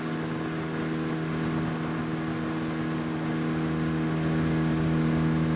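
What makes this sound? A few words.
outboard motor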